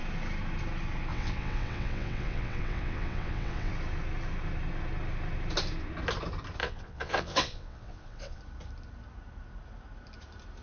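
GAZelle Next bus engine idling steadily, heard from inside the cab, then switched off with the ignition key about five and a half seconds in: the hum drops away and a rattle of jangling keys and clicks follows.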